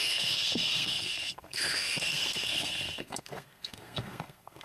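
Two long hissing whooshes, about a second and a half each, followed by light clicks of small plastic parts as a palm-sized Transformers Botshot jet toy is folded from robot into jet mode.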